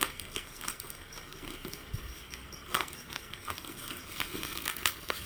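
Plastic parcel wrapping crinkling and crackling as it is handled, in scattered short crackles and clicks, with a few sharper ones near the end as scissors are brought to it.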